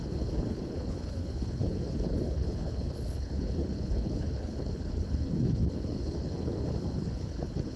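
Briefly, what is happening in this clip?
Car cabin noise while driving slowly: a low rumble of engine and tyres heard from inside the car.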